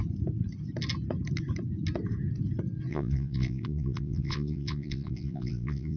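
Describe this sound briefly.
Scattered, irregular light clicks and ticks over a steady low rumble, from fishing gear being handled close to the microphone.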